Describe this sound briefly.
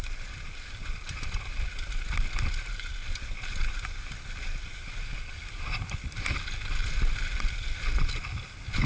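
Mountain bike descending a rough trail, heard from a camera mounted on the bike or rider: wind rushing over the microphone and tyres rumbling over dirt, with clattering and sharp knocks as the bike hits bumps.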